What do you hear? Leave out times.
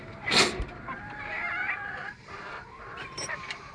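Bantam chickens clucking in short, sharp notes.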